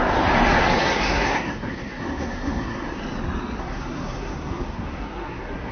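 Road traffic on a wet street: a loud hiss of tyres on wet paving from a passing vehicle that drops away sharply a little under two seconds in, followed by a steady low engine rumble from vehicles moving slowly nearby.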